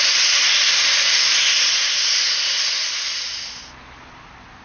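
Steam locomotive's cylinder drain cocks venting steam: a loud, steady hiss that cuts off abruptly about four seconds in.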